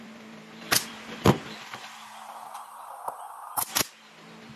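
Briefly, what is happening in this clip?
Pneumatic nail gun firing nails into a wooden chair frame: many sharp shots, often two or three in quick succession, about twenty in all.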